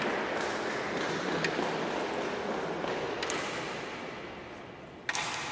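Sharp clicks of carrom pieces on a carrom board, the loudest a single crack about four and a half seconds in with a smaller click just after, over a background hiss that fades away.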